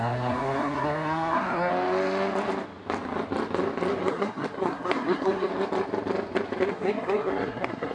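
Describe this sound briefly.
Ferrari F40 LM's twin-turbo V8 revved hard again and again, the engine note climbing and dropping in quick blips.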